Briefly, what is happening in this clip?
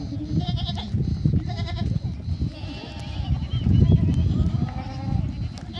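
A herd of goats bleating, about six short quavering bleats from different animals, over the low scuffle of many hooves as the herd moves past.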